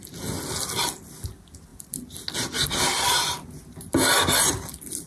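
Kitchen knife drawing through raw chicken breast against a bamboo cutting board: a few faint, soft scraping strokes about a second apart, the loudest one near the end.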